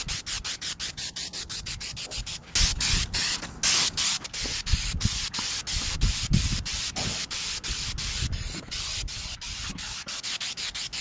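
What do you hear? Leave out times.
Aerosol spray-paint can hissing as black paint goes onto a steel cabinet, in many short chopped bursts.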